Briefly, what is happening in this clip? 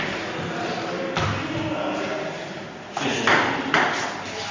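Many quick, sharp clicks of a ball in play being struck and bouncing.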